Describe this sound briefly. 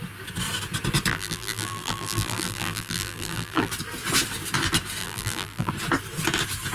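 Clicks and knocks of a metal rod handled against a small wooden box, with short bursts of rubbing on the wood.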